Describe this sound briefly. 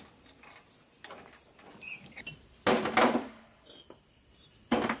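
Red clay bricks being picked from a pile and set into a steel wheelbarrow.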